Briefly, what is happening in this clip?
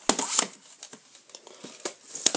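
VHS tapes and their cases being handled: irregular sharp plastic clicks and knocks mixed with short rustles.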